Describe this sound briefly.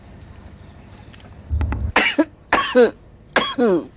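Low bubbling of a gudgudi hookah's water as an elderly woman draws on it, followed each time by harsh coughing. There are three coughs after the first draw.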